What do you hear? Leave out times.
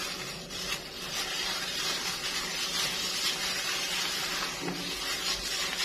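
A hand in a plastic glove mixing moist semolina basbousa batter in a bowl: a steady, soft rubbing noise.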